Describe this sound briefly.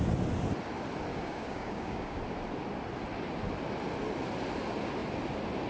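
Sea surf washing steadily against a rocky shore.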